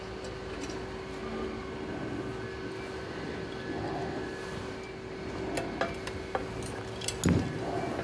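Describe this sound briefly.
Small metal clicks and taps of steel parts being handled, as cotter pins are fitted into a pedal car's powder-coated steering brackets.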